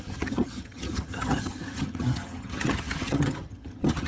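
Cardboard box and plastic-wrapped items being handled: rustling and crinkling of packaging with scattered small clicks, then a sharp knock about four seconds in.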